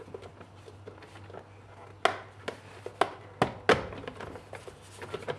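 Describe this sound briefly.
Plastic steering column covers of a 2008 Mitsubishi Lancer being pried apart and pulled off: a series of sharp clicks and snaps as the trim clips let go, amid rubbing and handling of the plastic.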